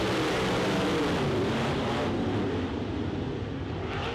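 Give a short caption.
A pack of dirt late model race cars running a heat race, their V8 engines rising and falling in pitch as they circle the track.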